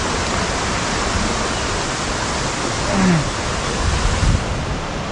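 Steady rush of a waterfall and the rocky stream below it.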